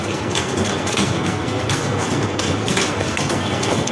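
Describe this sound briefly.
Many computer keyboards being typed on at once: a dense, irregular clatter of key clicks.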